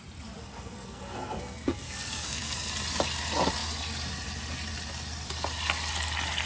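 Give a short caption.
Bacon-wrapped lake trout sizzling in a small saucepan on a propane camp stove.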